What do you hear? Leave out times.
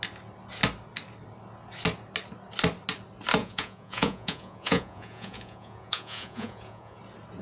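Diamond-tipped glass cutter scoring thin mirror glass along a ruler in a quick run of short scratching strokes.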